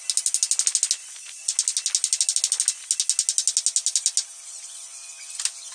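A ratchet clicking in three quick runs of about a dozen sharp clicks a second, each run a second or so long, with a single click near the end.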